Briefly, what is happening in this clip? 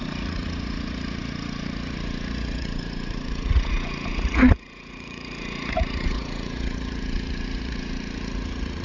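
Small boat engine running steadily.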